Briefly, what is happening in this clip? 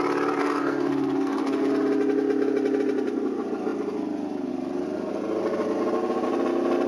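Drag race car's engine idling and revving repeatedly while being prepared for a run.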